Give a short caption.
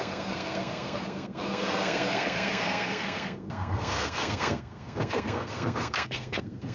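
Wood being worked by hand: stretches of scraping and rubbing, broken by sharp knocks and clicks.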